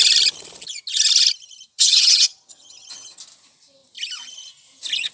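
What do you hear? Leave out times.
Budgerigars chirping and chattering in busy bursts of short, high calls with brief pauses between them.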